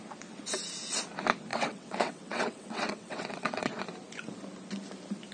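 Cap being twisted on a plastic soda bottle: a short hiss of escaping gas about half a second in, then a run of crackles and clicks as the cap and plastic are worked.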